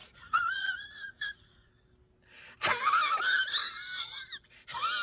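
A man's high-pitched, wheezing falsetto laugh in three squealing bouts with a wavering pitch, the middle one the loudest and longest.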